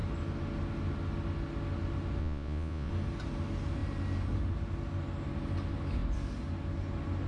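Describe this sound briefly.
Excavator diesel engine running steadily, heard from inside the operator's cab, with the hydraulics working as the bucket digs soil out of the shoring box.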